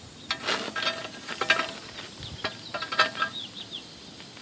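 Light clicks and clinks of small metal hardware being handled, with a few brief ringing tones, while a spacer and washers are worked loose under the motorcycle's skid plate.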